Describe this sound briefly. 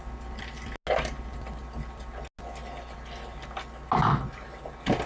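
Light kitchen clatter as beaten egg is poured from a plastic mixing bowl into a small nonstick frying pan: scattered clicks and knocks of the bowl and utensils against the pan.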